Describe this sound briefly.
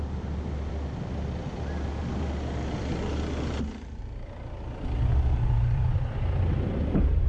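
A new Volvo S60 sedan driving slowly across a factory floor and passing over the camera, heard as a steady low rumble of engine and tyres.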